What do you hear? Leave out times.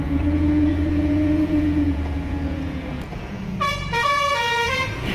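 A vehicle engine humming steadily.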